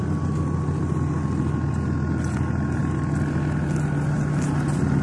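An engine running steadily, a constant low hum with a faint high whine over it, cutting in abruptly at the start.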